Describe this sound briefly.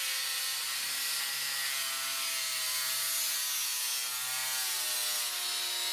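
Angle grinder with a cardboard cutting disc running, its motor whine wavering in pitch as a wax candle is pressed into the spinning disc, over a steady rubbing hiss of the disc cutting the wax.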